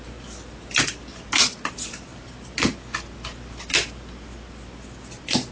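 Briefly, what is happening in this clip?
Stack of 2023 Bowman baseball cards being flipped through by hand, one card at a time.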